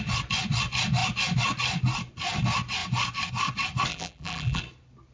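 Hacksaw cutting through one side of a metal nut held in a small vise, with quick, even back-and-forth strokes that stop about four and a half seconds in.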